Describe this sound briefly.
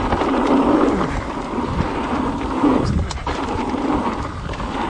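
Mountain bike rolling fast down a dirt flow trail, with steady wind rumble on the microphone and tyre noise. Frequent clicks and rattles come from the bike going over bumps.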